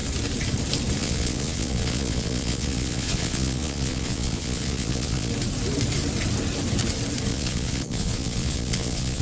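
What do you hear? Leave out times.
Wood fire burning in a fireplace: a steady low rumble of flames under a constant hiss.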